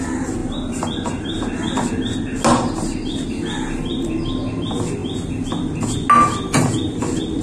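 Hands mixing crumbly flour and milk-powder dough in a plastic bowl, with a few sharp knocks, the loudest about six seconds in. A bird chirps in the background in two runs of quick, evenly spaced chirps.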